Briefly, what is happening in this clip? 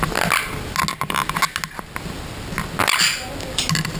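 Green-cheeked conure tapping its beak against the camera in quick runs of sharp clicks, with short pauses between runs.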